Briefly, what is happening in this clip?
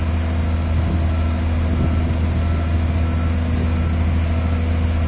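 Diesel engine of a Watermaster amphibious dredger running steadily at constant speed while it drives the slurry pump, a low even hum.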